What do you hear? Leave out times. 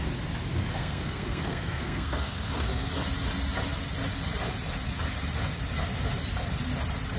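Ol49 steam locomotive moving a passenger coach.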